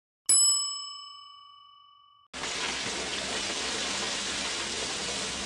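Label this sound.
frying chicken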